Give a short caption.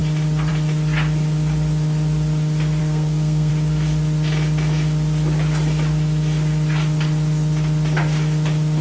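A steady low hum with several fainter higher overtones over an uneven low throb, and faint scattered ticks and rustles.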